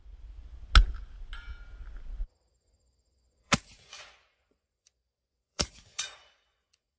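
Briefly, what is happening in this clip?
Five pistol shots: two from an unsuppressed handgun.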